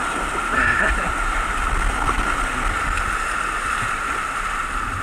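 Rushing whitewater of a mountain river rapid, heard from a kayak in the current: a steady loud hiss of churning water with a low rumble beneath. A brief high-pitched sound stands out about half a second in.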